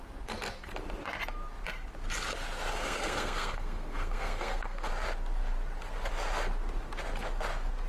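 A spoon scraping and digging into shaved ice in a glass bowl: sharp clicks in the first two seconds, then several crunchy scrapes of about a second each.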